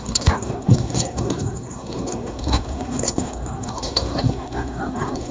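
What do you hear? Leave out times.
A Kangal and a Doberman play-fighting: faint dog scuffling and mouthing noises, broken by many short sharp clicks.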